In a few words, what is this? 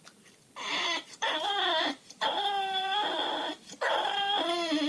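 dog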